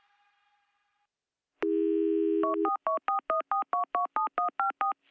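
Telephone dial tone, then rapid touch-tone (DTMF) dialing: about a dozen short two-tone beeps at roughly five a second. A click follows near the end.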